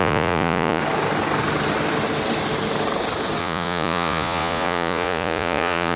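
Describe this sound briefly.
HAL Light Combat Helicopter hovering low, its main rotor and twin Shakti turboshaft engines running steadily with a constant high turbine whine.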